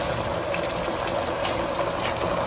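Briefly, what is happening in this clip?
Water poured from a bowl into a pan of simmering meatball curry, the thick sauce sizzling steadily, with a few light clicks scattered through.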